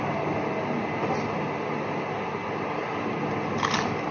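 Crunch of a crisp fried corn-tortilla tostada being bitten, sharpest near the end, with a fainter crackle about one and a half seconds in, over a steady background hum.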